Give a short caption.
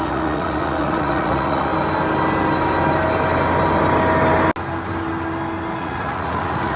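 Power Plus PP12G-IX motor grader's diesel engine running steadily under load while grading soil.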